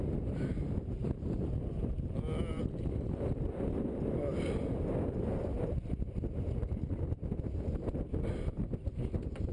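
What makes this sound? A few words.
wind noise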